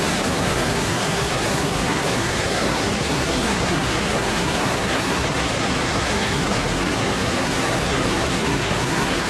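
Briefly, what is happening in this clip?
A steady, loud rushing noise with no change in level or pitch throughout.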